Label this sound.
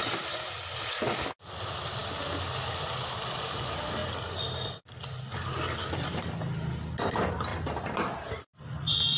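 frying food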